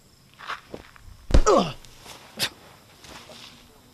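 A sharp thump about one and a half seconds in, trailed by a falling pitched sound, among a few softer scuffs and a short click shortly after.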